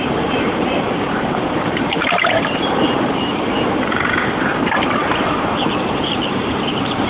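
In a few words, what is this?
fish splash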